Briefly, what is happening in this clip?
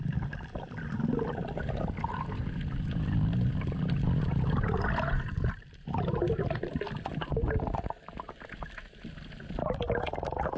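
Seawater sloshing and gurgling around a camera moving just under and through the sea surface, with bubbling. It comes and goes unevenly.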